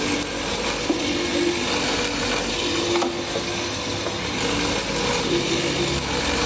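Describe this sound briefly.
Electric hollow-chisel mortising machine running with a steady motor hum. Its square chisel and auger are lowered by the hand lever into a wooden beam, grinding and boring out wood chips.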